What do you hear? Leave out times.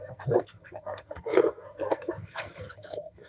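Chewing and mouth sounds of people eating rice and fried vegetable fritters by hand, with many irregular short clicks and smacks.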